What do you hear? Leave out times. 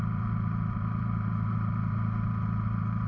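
Motorcycle engine running steadily at cruising speed, with wind and road noise, picked up by a camera mounted on the bike; the engine note holds the same pitch throughout.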